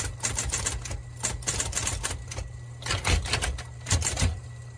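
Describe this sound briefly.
IBM Model D electric typewriter typing in bursts of rapid sharp key strikes, with short pauses. Its motor hums steadily underneath, and the carriage returns between lines.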